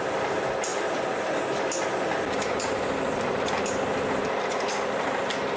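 Automatic packaging machine running: a steady mechanical hum with sharp clicks that come roughly once a second, unevenly.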